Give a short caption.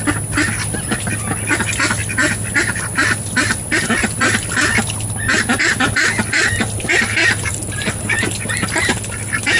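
Domestic duck and her duckling calling.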